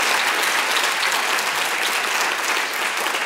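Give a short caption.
Audience applauding: steady, dense clapping from a large crowd.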